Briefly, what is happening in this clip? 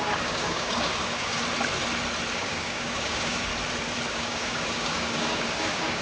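A fast-flowing river in flood, its muddy current rushing and churning in a steady wash of water noise.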